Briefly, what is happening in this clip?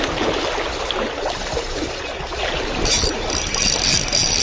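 Wind on the microphone and sea water washing against seawall rocks.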